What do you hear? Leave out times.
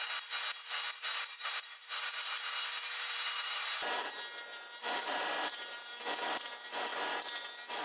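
Table saw with a dado blade cutting a half-lap joint, the board pushed across the blade pass after pass with a faint, rasping sound made of many short strokes.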